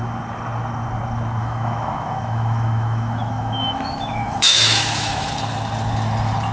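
A pitched baseball striking the chain-link backstop, a single sharp smack about four and a half seconds in with a brief rattle after it, over a steady low hum.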